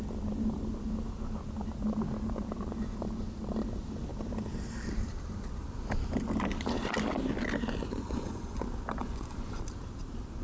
Ice skater on frozen lake...a solitary guy was ice skating around and around in a circle...in fresh powdery dry snow on the frozen solid lake...my 1st perspective was to the side, 2nd perspective was inside his circle...
강원도, 대한민국, 10 January 2021, 13:00